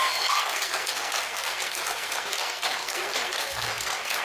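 Audience applauding, the clapping slowly thinning out, with a brief high falling call right at the start.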